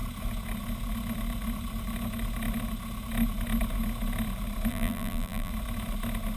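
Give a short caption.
Robin DR400 light aircraft's piston engine and propeller heard from inside the cockpit, running steadily at taxi power as the plane rolls along the runway.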